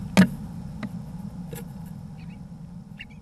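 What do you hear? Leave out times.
A bluebird moving inside a wooden nest box: a handful of sharp, irregular knocks and taps of its feet and wings against the wooden floor and walls.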